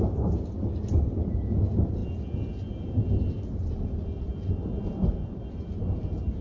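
Continuous rolling thunder, its low rumble swelling and fading without a break, with rain falling. Non-stop thunder like this is characteristic of a hailstorm.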